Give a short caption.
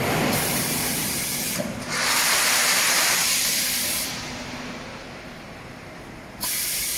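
Snack food forming machine cycling.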